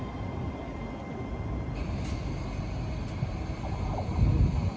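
Train running on the line: a steady rumble of wheels and running gear with a faint high steady tone, a hiss that grows about two seconds in, and a louder low rumble about four and a half seconds in.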